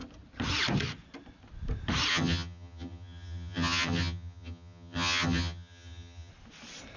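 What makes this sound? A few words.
brad nailer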